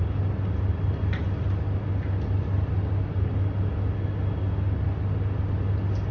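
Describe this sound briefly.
Steady low hum of room noise, with a few faint clicks.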